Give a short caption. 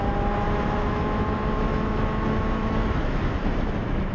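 Motorcycle engine under way.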